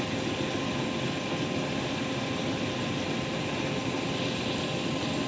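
Homemade motor-generator rig running steadily: a rewound e-rickshaw motor on a 36-volt battery spinning a large belt-driven flywheel and a permanent-magnet generator. It gives an even whir with a thin constant whine.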